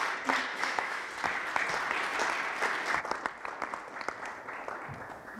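Lecture audience applauding, many hands clapping; the applause fades away gradually toward the end.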